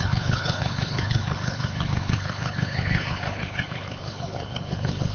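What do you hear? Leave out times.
Riding lawnmower engine idling with a string-belt-driven alternator added, a sound the owner calls a weird noise.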